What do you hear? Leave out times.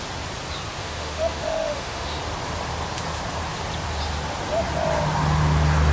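A bird cooing.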